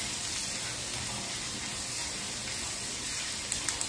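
Chopped onion, garlic and green chillies with spice powders sizzling steadily in coconut oil in a cast iron pan while a wooden spatula stirs them, sautéing until the raw smell of the powders is gone. A few light clicks of the spatula against the pan come about three and a half seconds in.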